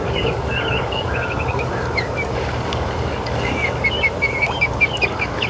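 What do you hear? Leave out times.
Wild birds calling.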